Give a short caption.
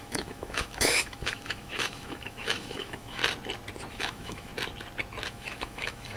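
Close-miked ASMR eating of malatang.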